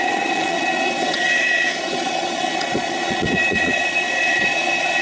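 Small 600 W square-wave (modified-sine) power inverter running, a steady fan-like drone with a constant high-pitched whine, and a few faint clicks about halfway through.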